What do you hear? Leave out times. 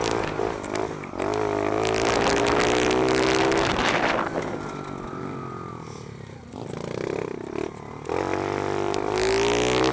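Small four-stroke pit bike engine with an FMF exhaust, heard up close from the rider's helmet, revving up and dropping back in pitch over and over as it accelerates out of and slows into the corners of a dirt track. Wind rushes over the microphone in gusts.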